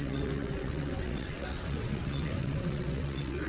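Volvo B12BLE bus heard from inside the cabin while driving: a steady low rumble of its rear-mounted six-cylinder diesel engine and road noise, with faint drivetrain tones shifting in pitch.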